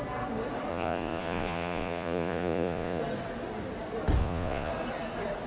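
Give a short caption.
Table tennis ball clicking off the table and bats during a rally, over the chatter of people in a large, echoing sports hall.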